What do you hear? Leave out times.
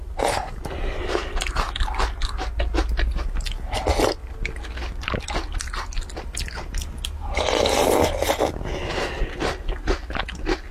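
Close-miked eating: crunching and chewing of small bear-shaped biscuits soaked in milk, with a few louder slurps of milk from a spoon.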